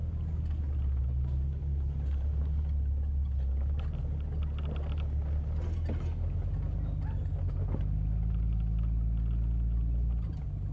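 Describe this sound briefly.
An off-road SUV's engine runs at low revs as it crawls along a gravel trail. The note drops.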